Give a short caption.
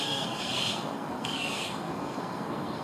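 Small birds chirping.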